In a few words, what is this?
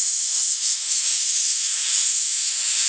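steam locomotive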